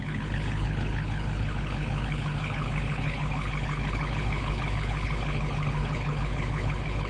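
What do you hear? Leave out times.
Dodge Charger's 392 Hemi V8 running at low speed as the car is manoeuvred, a steady deep exhaust note.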